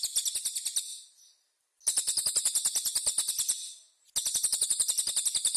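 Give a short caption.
A brown cililin songbird singing in repeated bursts of rapid, harsh, sharp high notes, the 'tembakan kasar tajam' (rough, sharp shots) prized in contest-bird training.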